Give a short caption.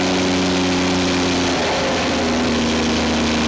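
A vehicle engine running steadily under road noise while driving.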